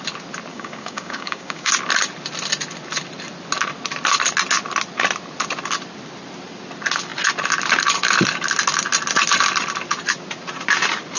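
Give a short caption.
Handwork on a plastic-bottle pinwheel: irregular sharp clicks of pliers working wire, mixed with crinkling of the thin plastic bottle blades.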